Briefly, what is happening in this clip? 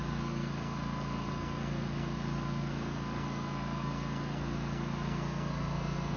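Genmax GM9000iED dual-fuel inverter generator's engine running at a steady speed.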